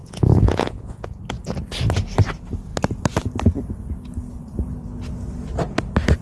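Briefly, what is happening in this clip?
Cat chewing dry kibble.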